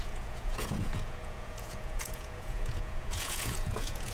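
Sealed foil baseball-card packs and a cardboard hobby box being handled: a few light knocks and a short crinkling rustle a little past the middle.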